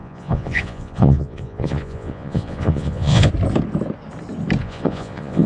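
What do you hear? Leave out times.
Irregular knocks, clicks and rubbing of gear being handled aboard a fishing kayak.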